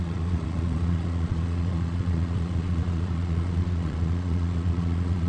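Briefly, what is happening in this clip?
Steady low mechanical hum of a running motor, unchanging throughout.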